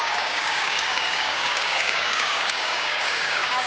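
Studio audience applauding steadily as three $1,000 T's are revealed on the puzzle board.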